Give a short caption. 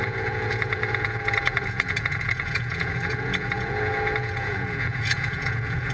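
Polaris RZR side-by-side's engine running under way, its pitch rising and falling again and again as the throttle is worked, over a steady low rumble.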